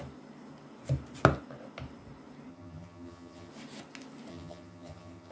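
Kitchen knife cutting through thin pork chops on a wooden cutting board, the blade knocking on the board a few times, loudest about one and a half seconds in.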